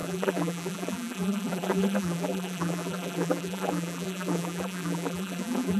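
Fingertips spreading thick, sticky charcoal peel-off mask paste on the skin, giving faint irregular tacky clicks and smears, over a steady low hum.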